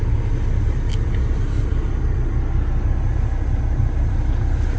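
Steady low rumble heard inside a stationary car's cabin, with a faint click about half a second in.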